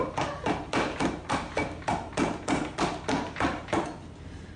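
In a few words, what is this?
hand slaps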